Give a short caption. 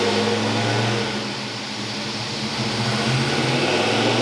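Turbocharged 331 small-block Ford V8 in a Fox Body Mustang revving in rising and falling sweeps. It is heard first as a deep rumble inside the cabin.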